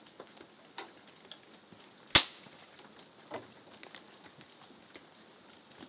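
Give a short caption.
Hatchet splitting kindling on a wooden chopping stump.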